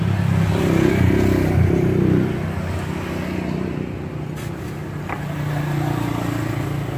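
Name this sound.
vehicle engine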